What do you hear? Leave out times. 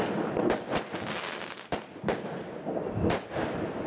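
16-shot firework cakes firing: a dense run of launch thumps, bangs and crackling breaks following one another in quick succession.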